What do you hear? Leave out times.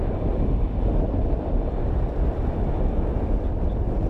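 Wind buffeting an action camera's microphone and skis scraping over packed snow during a fast ski descent: a loud, steady, low rumble.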